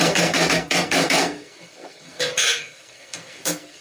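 Rapid series of sharp knocks, about six a second, from kitchen utensils being struck, stopping after about a second and a half. A short scraping sound follows, then a single click near the end.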